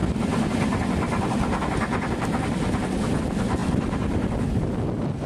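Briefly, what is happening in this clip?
The running noise of a steam-hauled passenger train, heard from a carriage window, under a loud steady rush of wind buffeting the microphone.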